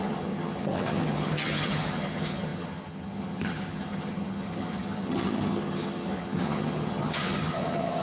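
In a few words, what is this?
baseball bat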